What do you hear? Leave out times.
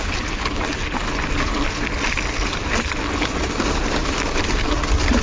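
Mountain bike ridden through low dry shrubs on rocky ground: brush crackling and scraping against the wheels and frame, with a steady clatter of small knocks from the bike over the rocks and a low rumble underneath.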